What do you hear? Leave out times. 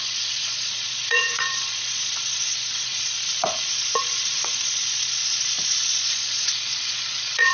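Seasoned pork pieces sizzling as they go into hot oil and butter in a cast iron skillet, a steady frying hiss. About a dozen sharp clinks, each ringing briefly, come at uneven intervals as utensils knock against the pan.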